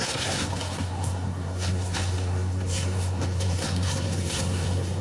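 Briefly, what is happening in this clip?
Bantam chickens preening and shifting on dry leaf litter: irregular rustling and crinkling of feathers and dry leaves.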